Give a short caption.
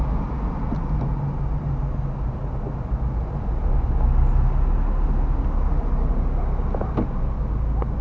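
Car engine and road rumble heard inside the cabin while driving in city traffic and slowing to a stop in a queue, a steady low rumble that swells and eases as the car moves.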